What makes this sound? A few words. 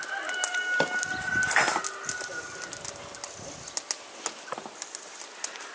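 rooster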